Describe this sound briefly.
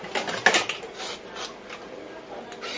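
Kitchen handling noises: scattered clicks and knocks of utensils and produce on a tiled counter.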